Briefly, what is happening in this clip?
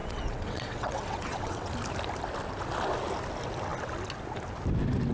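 Wind buffeting the microphone over choppy water lapping around a wading angler.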